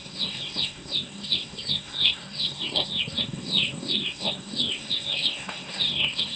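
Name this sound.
bird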